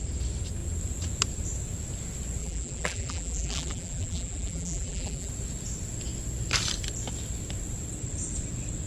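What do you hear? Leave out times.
Steady high-pitched drone of an insect chorus, with a few light clicks and scrapes from a metal spoon scooping potting soil into plastic nursery pots.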